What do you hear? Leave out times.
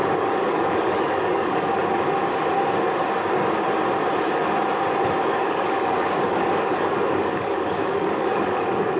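Car engine and tyre road noise heard inside the cabin as the car pulls away and speeds up.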